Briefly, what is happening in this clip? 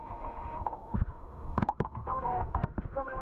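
Wind buffeting a camera microphone on a moving sportfishing boat, over the low hum of the boat's engines and rushing water, with indistinct crew voices now and then.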